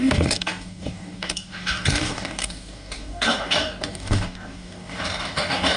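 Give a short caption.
Kitchen clatter: dishes, utensils and containers being handled and set down, with sharp knocks and clinks scattered irregularly through, over a steady low hum.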